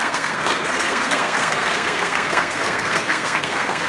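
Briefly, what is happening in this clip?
An audience applauding: dense, steady clapping that breaks out at once.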